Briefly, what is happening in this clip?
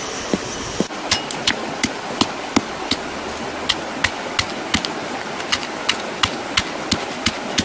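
Stone pestle pounding red chilies and garlic in a stone mortar.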